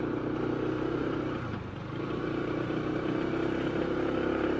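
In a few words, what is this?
scooter engine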